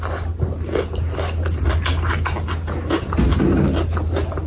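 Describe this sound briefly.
Close-miked eating sounds of a mouthful of oily curry and rice: wet chewing.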